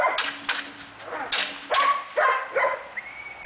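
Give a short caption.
German Shepherd puppies barking: short, high yaps in quick runs.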